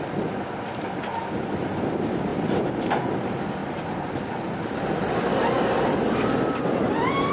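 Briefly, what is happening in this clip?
Diesel engines of a Kobelco hydraulic excavator and a six-wheel dump truck running steadily.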